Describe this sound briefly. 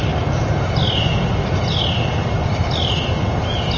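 Backyard songbird calls.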